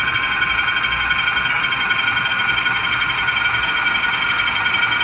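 HO-scale model diesel locomotive running with a steady, high-pitched whine as it pulls its freight cars along the track.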